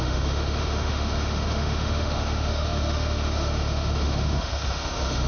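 New Holland tractor's diesel engine running steadily at working speed, driving a PTO-powered earth auger as it bores into soil. The deep engine note eases briefly about four and a half seconds in.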